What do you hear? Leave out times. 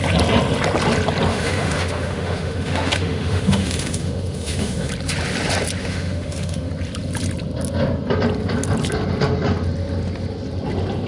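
Water trickling and dripping from a wet cast net as it is pulled in and gathered up in shallow water, with occasional small splashes.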